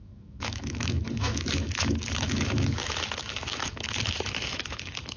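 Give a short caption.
Plastic Pocky packet wrappers crinkling and tearing open as they are handled. The sound comes in two long bouts of crackling, with quieter, sparser rustling between them.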